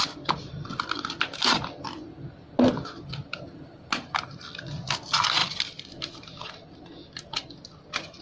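Hands opening a small pin's packaging: rustling and crinkling with scattered light clicks, and one sharp tap about two and a half seconds in.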